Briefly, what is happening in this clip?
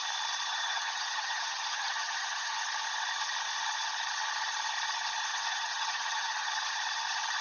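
A few light clicks and taps.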